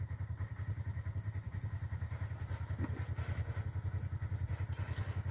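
Polaris RZR XP side-by-side's engine running at low revs with a steady, evenly pulsing throb as the UTV crawls over slickrock. A brief high-pitched chirp comes about four and a half seconds in.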